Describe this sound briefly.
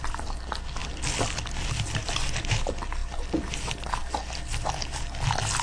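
A dog licking at and chewing a peeled hard-boiled egg on a tabletop.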